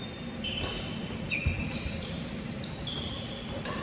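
Sports shoes squeaking again and again on a wooden court floor as badminton players move in a rally, with one sharp thud a little before halfway through.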